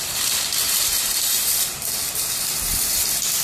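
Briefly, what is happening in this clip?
Stick (shielded metal arc) welding arc crackling and sizzling steadily as the electrode burns along a vertical joint.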